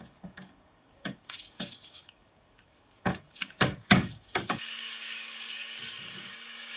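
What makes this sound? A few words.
rotary tool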